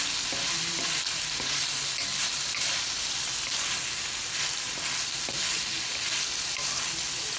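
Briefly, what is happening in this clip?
Beef, asparagus and onion sizzling in a wok.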